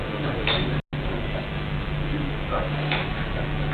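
A few faint, sharp clicks of billiard balls being handled and set down on the table cloth, over a steady low room hum.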